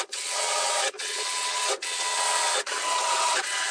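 Cordless drill-driver driving wood screws into a wooden housing: a steady whirring motor with a thin whine, cut by brief stops about once a second as one screw after another is driven.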